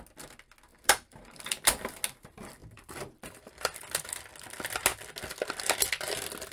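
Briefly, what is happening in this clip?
Clear plastic packaging being handled as an action figure is unboxed: the thin blister tray clicks and crackles.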